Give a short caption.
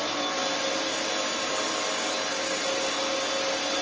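Arçelik K 1766 1400 W electric meat grinder running steadily under load as chunks of meat are pushed down the feed tube and minced: an even motor noise with a steady whine over it.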